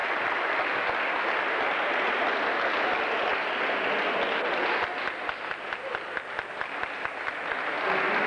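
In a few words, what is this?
applause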